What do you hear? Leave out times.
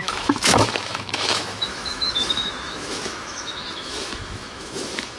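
A leaf rake scraping cut hedge leaves and grass clippings across a lawn: a run of quick strokes.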